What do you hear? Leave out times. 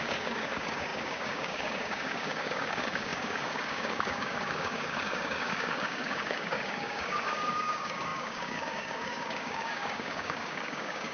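Steady rushing and splashing of water at the pond's edge, from a large hooked fish thrashing at the surface beside the bank as it is brought to the landing net.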